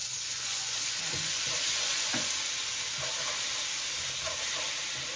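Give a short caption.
Water hitting hot caramelizing sugar in a nonstick wok, setting off a loud sizzling hiss that slowly dies down as the syrup bubbles, with a spatula stirring and scraping against the pan and a few sharp clicks. This is the water going in to turn the caramel into a braising sauce.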